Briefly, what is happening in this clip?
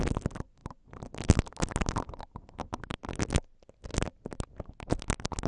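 Silicone bristle ear-pick brush rubbing and scratching directly on the mesh grilles of a stereo recorder's X/Y microphones, a dense crackling scratch close on the mic.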